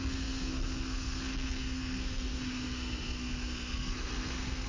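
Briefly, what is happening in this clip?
Kawasaki Ninja 300's parallel-twin engine running at a steady cruise under heavy wind rush.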